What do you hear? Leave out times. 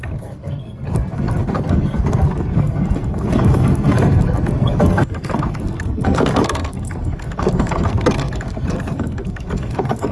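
Plastic kayak hull dragged over gravel.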